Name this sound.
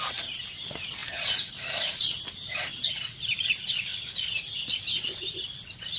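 hoe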